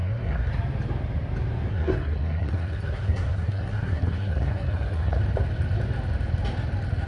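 Busy street-market ambience: motorbike engines running with a steady low rumble, and people's voices in the background.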